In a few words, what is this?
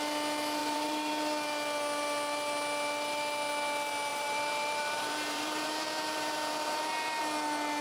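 router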